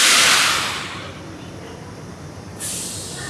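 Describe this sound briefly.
Compressed air hissing from a Kintetsu commuter train's air brakes.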